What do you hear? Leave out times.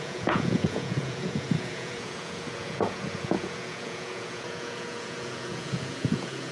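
Solid wooden blocks knocking against each other and the bench as they are set down and pushed together: a few sharp clacks.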